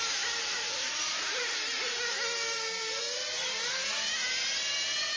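Small two-stroke engine of a radio-controlled racing car running at high revs, its high-pitched whine dipping and then climbing again as it slows for and accelerates out of corners.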